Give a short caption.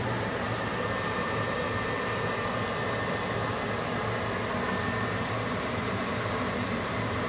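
Steady mechanical hum and fan noise of a submersible's cabin machinery during a deep descent: a constant low hum under a rushing noise with a faint high whine.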